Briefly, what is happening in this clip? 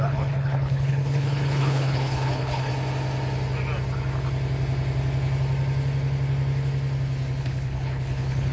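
Cummins N14 diesel in a Freightliner Classic truck running at low speed, heard from inside the cab as it waits and creeps up to the scale.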